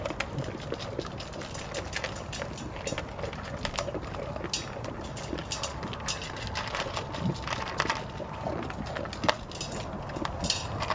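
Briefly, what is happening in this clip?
Goats feeding from bowls and moving about on straw: many small clicks and crunches.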